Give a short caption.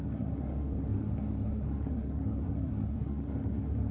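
Caterpillar C13 diesel engine of an MCI D4500CL coach, heard on board, running at a steady pitch.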